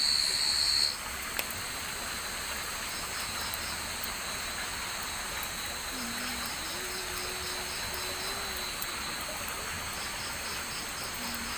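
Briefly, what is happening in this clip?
Night insects, crickets and katydids, trilling in steady high tones with regular pulsed chirps.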